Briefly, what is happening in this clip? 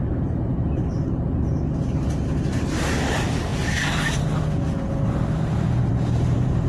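Regional train heard from inside the carriage as it departs.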